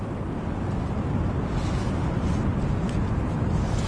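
Wind buffeting the microphone in a steady low rumble, over the wash of ocean surf breaking on the beach.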